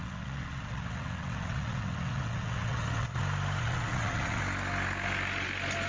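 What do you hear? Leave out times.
Force OX25 tractor's three-cylinder 1947 cc diesel engine running at a steady pitch while the tractor pulls a tillage implement through orchard soil.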